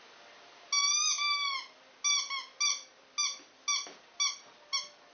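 Rubber squeaky toy ball squeezed by hand: two longer squeaks, then seven short ones about half a second apart.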